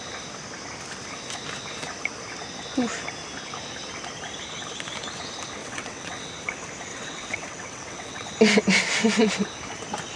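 Steady rainforest insect chorus: two constant high-pitched tones with a lower one pulsing on and off. About eight seconds in, a short louder vocal sound breaks in for about a second.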